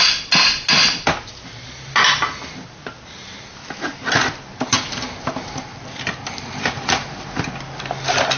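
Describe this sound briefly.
Hammer blows on the aluminium housing of a seized Denso 10P30-style automotive A/C compressor, driving its two halves apart.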